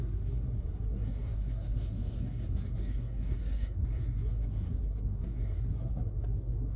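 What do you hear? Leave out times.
Steady low hum of a car idling, heard from inside the cabin, with faint chewing and paper-wrapper rustles from eating a sandwich.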